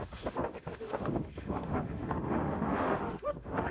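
Boots crunching and scuffing in snow, a run of short steps, then a louder rustling, scraping stretch. A short voice sound comes near the end.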